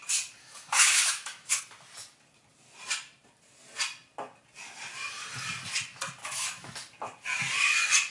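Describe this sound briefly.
Wide steel drywall trowel scraping joint compound as it rides along two steel corner beads, in a run of irregular scraping strokes, some with a thin ringing tone.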